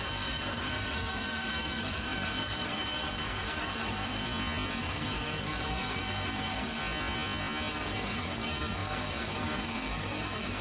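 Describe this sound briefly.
Steady machinery hum of running water-cooled chiller plant equipment: a low rumble with several steady high tones held over it, unchanging throughout.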